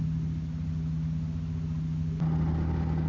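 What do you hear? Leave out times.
Steady low engine hum from an unseen motor running throughout.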